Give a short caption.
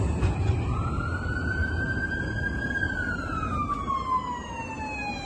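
An emergency vehicle's siren wailing.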